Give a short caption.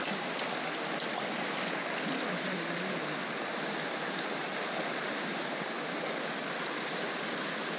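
River flowing: a steady rush of water.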